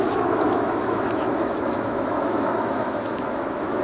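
Airbus A350-900 on final approach, gear down, passing low overhead: its Rolls-Royce Trent XWB turbofans at approach power, with a steady, even rushing noise.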